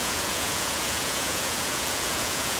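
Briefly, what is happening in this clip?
Revson Fountain's many vertical water jets splashing down into its basin: a steady, even rush of falling water.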